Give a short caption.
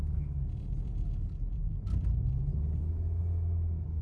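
Mercedes-Benz 200TE (S124) four-cylinder petrol engine heard from inside the cabin, revving up and down repeatedly as the estate slides on snow.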